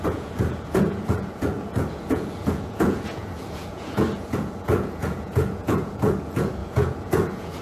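Quick thumps and slaps, about three a second with a short pause near the middle, from lunge leg wraps: a basketball smacking from hand to hand around the legs while the feet land on a carpeted floor.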